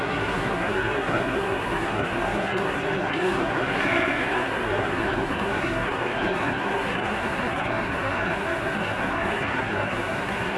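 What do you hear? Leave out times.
Steady background noise.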